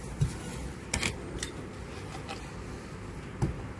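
Handling noise: a few scattered light knocks and clicks as a weathered wooden board is picked up and moved over a plastic planter, over a steady low background rumble.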